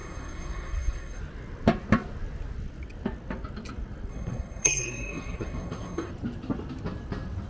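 Bicycle rolling along a paved footpath: a steady low rumble with knocks and rattles from the bike over bumps, and a single short metallic ring about four and a half seconds in.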